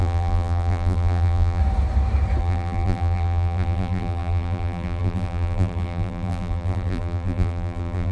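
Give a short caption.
ÖBB class 2067 diesel-hydraulic shunting locomotive running past with a rake of passenger coaches.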